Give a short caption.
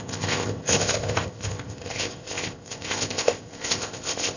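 Crinkly material being handled.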